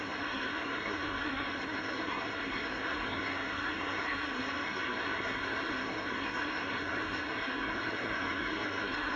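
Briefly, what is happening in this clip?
Motorcycle running at a steady cruising speed on the highway, heard through a bike-mounted action camera: a constant engine drone under loud wind and road noise, with no change in pace.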